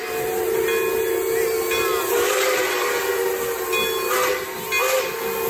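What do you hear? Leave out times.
Steam locomotive whistle blown in one long blast of several tones sounding together, over the hiss of steam.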